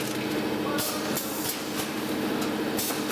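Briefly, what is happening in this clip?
Vertical form-fill-seal packing machine running.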